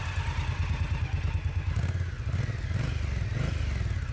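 Indian Scout Sixty's liquid-cooled 999 cc V-twin engine idling steadily with an even, low pulsing beat.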